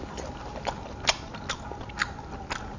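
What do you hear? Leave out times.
Close-miked chewing and lip-smacking of someone eating pork knuckle: a dense run of small wet clicks.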